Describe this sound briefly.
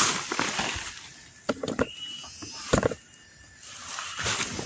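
Koret weeding blade chopping and scraping through grass and soil in quick swishing strokes.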